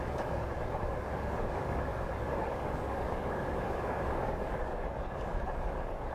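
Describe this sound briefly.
2M62U diesel locomotive section working hard under a heavy load, with the steady drone of its two-stroke 14D40 diesel engine heard from afar.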